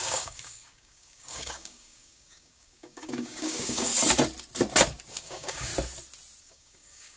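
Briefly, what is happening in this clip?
Plastic case of a fence energizer being handled and fitted over its chassis.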